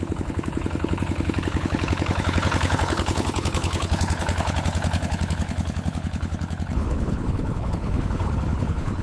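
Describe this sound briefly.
Kubota two-wheel tractor's single-cylinder diesel engine chugging steadily under load as it pulls a loaded trailer, with fast, even exhaust beats.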